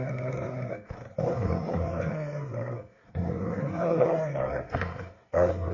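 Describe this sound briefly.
Hungarian vizsla growling in long, drawn-out pitched moans, one after another with short breaks, many falling in pitch: excited play-growling over a new toy.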